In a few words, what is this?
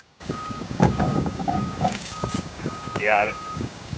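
impact driver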